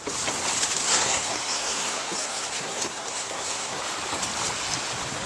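Steady rush of wind and water aboard a sailboat under way, with wind blowing on the microphone.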